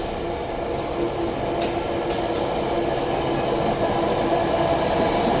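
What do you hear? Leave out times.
Tokyo Metro 10000 series subway train pulling into the station and braking to a stop. The rumble of the wheels on the rails grows louder, and the motor whine glides down in pitch as the train slows.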